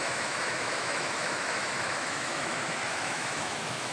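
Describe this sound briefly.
Waterfall pouring down a rock cliff into a boulder pool.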